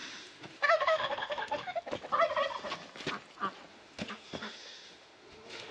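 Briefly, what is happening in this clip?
Domestic turkeys gobbling, several quick warbling gobbles one after another.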